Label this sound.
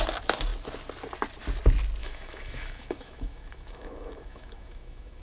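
shrink wrap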